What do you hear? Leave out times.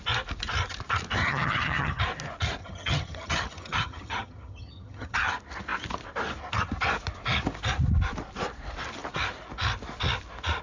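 Dog panting rapidly and hard while it tugs on a rubber ring toy, with close handling and rustling noise.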